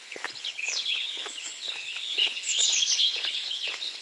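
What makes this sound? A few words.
footsteps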